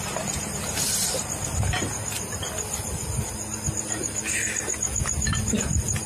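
Crickets chirping in a fast, even, high-pitched pulse that carries on steadily, with footsteps rustling over rubble and through grass beneath it.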